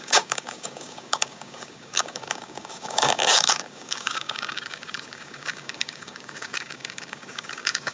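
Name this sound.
zipper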